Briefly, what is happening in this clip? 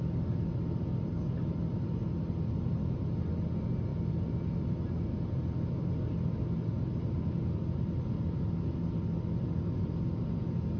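Steady cabin noise of a Boeing 777-200ER climbing after takeoff: a heavy low rumble from its Pratt & Whitney PW4000-series turbofans and the rush of air, with a thin steady whine above it.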